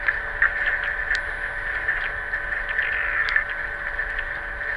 Gaarden-Ost, Kiel, Deutschland - Underwater Kiel Harbor, Germany
Kiel harbor, Germany, Underwater recording
Zoom H6 recorder, jrf D-series hydrophone
Some strange 10 kHz hiss but it's not the microphone because it only occurs on these harbor recordings.
29 October, 23:02